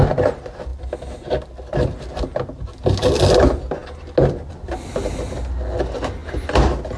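Air inlet boot being pushed and worked through the opening in a KTM 250 SX's plastic air filter box: rubbing and scraping of the parts against each other, a longer scrape about three seconds in, and several sharp knocks.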